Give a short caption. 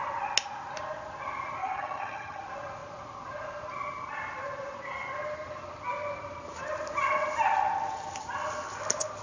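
A pack of deer-hunting hounds baying together, many voices overlapping in held cries that shift in pitch.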